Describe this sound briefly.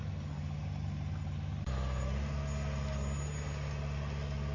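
Komatsu D20P crawler dozer's diesel engine running steadily under load while it pushes soil.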